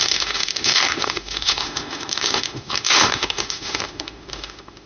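Foil wrapper of a trading-card pack torn open and crinkled by hand, with loud rips about a second in and again around three seconds, fading to light crinkling near the end.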